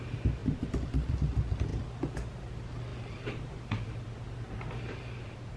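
Small handling sounds on a desk beside a computer keyboard: a run of soft low knocks for about two seconds, then two sharp clicks, over a steady low hum.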